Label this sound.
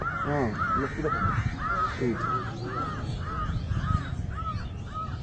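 crow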